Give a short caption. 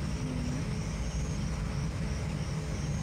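Steady low rumble of outdoor night background noise.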